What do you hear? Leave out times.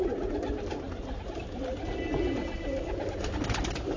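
Pigeons cooing steadily in the background.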